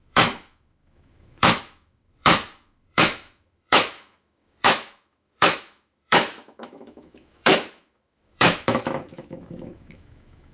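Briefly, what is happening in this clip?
Small wooden-handled hammer striking a geode on a plastic cutting board.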